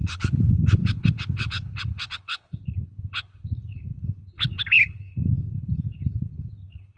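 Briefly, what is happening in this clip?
Sooty-headed bulbul (kutilang) calling in quick runs of short, sharp chattering notes.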